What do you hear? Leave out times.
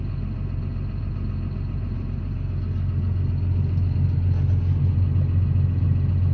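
John Deere 7215R tractor's six-cylinder diesel idling steadily, heard from inside the cab.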